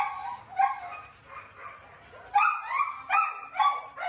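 German shepherd dog barking: a run of short, high-pitched barks, about eight of them, coming faster and louder in the second half.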